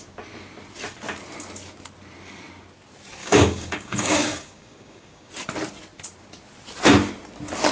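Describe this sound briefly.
Hands squeezing and folding a large mass of glossy slime: sticky squelches and sharp pops as air pockets burst.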